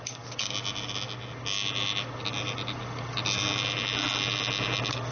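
Electric vacuum desoldering gun's pump switched on in four short bursts, each a hissing buzz that starts and stops abruptly. Its electromagnet is not pulling the plunger in, which the owner takes for the fault.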